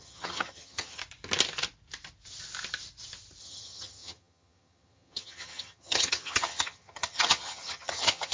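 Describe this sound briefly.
Coffee-dyed, oven-dried paper envelopes handled and rubbed by hand, crinkling and crackling in repeated bursts.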